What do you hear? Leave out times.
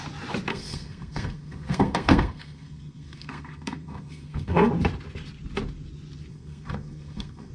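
Irregular clicks, snaps and knocks of plastic push-tab retainers being pried out and a plastic underbody splash shield being handled and flexed.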